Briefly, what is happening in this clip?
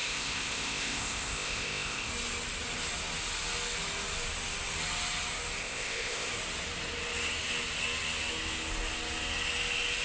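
Electric motors and high-speed flywheel rotor of a homemade gyroscopically balanced two-wheeled robot vehicle whining steadily as it drives, a shrill hiss over several steady tones that drift slightly in pitch.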